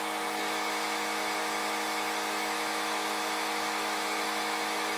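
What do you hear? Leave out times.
Turning gear of a MAN B&W 6S60MC-C main engine slowly turning the engine over through its toothed flywheel: a steady whine of many held tones from the electric motor and gearing.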